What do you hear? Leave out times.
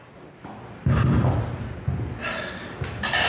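Sharp, forceful exhales of a lifter straining through shoulder-workout reps.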